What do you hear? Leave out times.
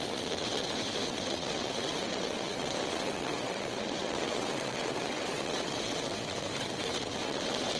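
Steady wind rush over a helmet-mounted camera at road speed, with the 2007 Kawasaki Ninja 250's parallel-twin engine running underneath at a steady cruise.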